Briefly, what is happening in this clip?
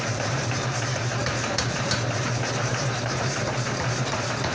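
Forging power hammer running with a steady mechanical hum as hot steel is worked between its dies, with a few sharp metallic clicks.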